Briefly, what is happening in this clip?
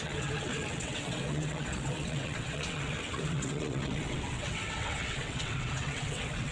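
Heavy rain falling, a steady hiss with the close patter of drops striking surfaces.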